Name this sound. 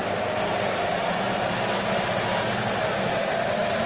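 mining excavator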